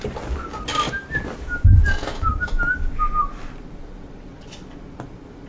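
A person whistling a short tune of quick notes for about three seconds, with a loud thump about one and a half seconds in and some rustling.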